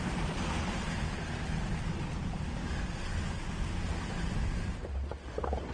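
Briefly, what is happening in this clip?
Jeep Gladiator Rubicon driving slowly through a muddy water hole, heard from inside the cab.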